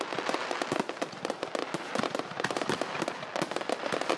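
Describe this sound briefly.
Fireworks going off without a break: a dense, rapid crackle of many small sharp bangs and pops.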